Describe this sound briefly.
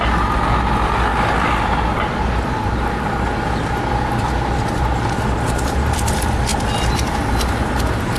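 City street traffic: a steady low rumble of passing cars and buses.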